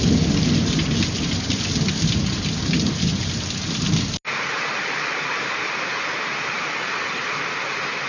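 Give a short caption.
Heavy rain hissing steadily.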